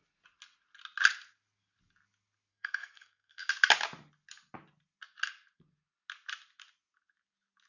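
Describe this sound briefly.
Plastic clicks and knocks from a toy remote-control car and its controller being handled.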